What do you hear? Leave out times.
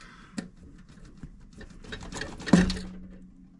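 Small clicks and handling noise as a wire connector is pulled off and pushed back onto a furnace's main limit switch, to make the control board show its stored fault code.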